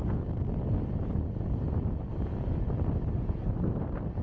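Passenger train running along the track, a steady loud rumble, with wind buffeting the microphone at an open train door or window.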